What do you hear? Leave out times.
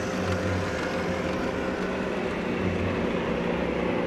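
Diesel-truck engine sounds from 1:8 scale RC model trucks, running steadily over crowd chatter.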